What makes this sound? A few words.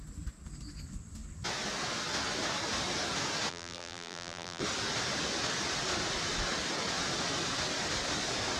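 waterfall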